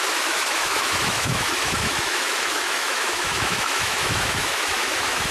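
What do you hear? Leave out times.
Steady rush of flowing water at the Sefwi Boinzan waterfalls.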